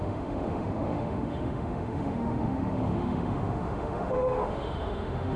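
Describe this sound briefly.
Busy city road traffic.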